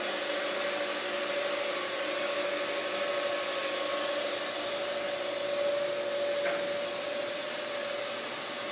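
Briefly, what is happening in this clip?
Ribbon blender running: a steady motor and drive hum with a constant high whine.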